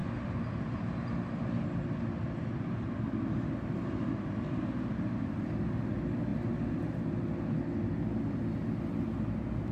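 Steady, unbroken rumble of road traffic on a toll road and flyover, with no separate events standing out.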